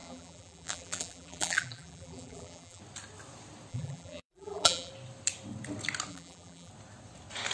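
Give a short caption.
Eggs being cracked one after another into a glass bowl: sharp cracks and taps of shell, with short crackly spells as the shells are broken open and the eggs drop in.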